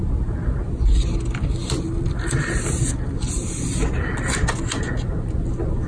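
Stickers being peeled from their backing and pressed by hand onto paper planner pages: faint paper rustling with a few small, sharp clicks.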